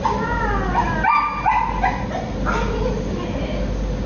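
A dog barking: two sharp barks in quick succession about one and a half seconds in, followed by a couple of shorter, weaker yips.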